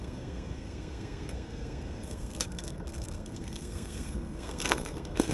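A steady low rumble of wind on the microphone, with scattered crunching and scraping clicks from about halfway that get louder and more frequent near the end.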